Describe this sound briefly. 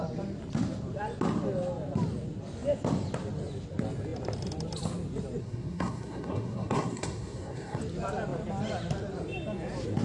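A volleyball being struck hard by players' hands again and again during rallies: sharp smacks at irregular intervals, over a crowd chattering.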